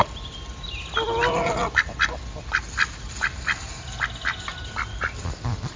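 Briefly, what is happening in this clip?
Domestic ducks quacking faintly off and on, starting with a quick run of short calls.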